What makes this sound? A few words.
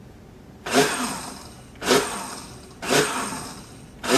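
blender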